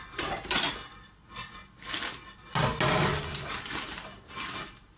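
Kitchen handling sounds: a plastic bag of chillies rustling and a few knocks at the sink, the loudest a sharp clatter about three seconds in as a cutting board is set down.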